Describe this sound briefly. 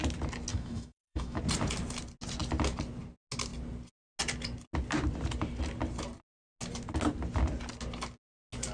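2022 Donruss Optic football trading cards being handled and flipped through one by one, a rapid run of light clicks and snaps as the cards slide and knock against each other, in bursts broken by short silent gaps.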